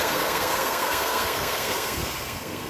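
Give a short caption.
Ocean surf.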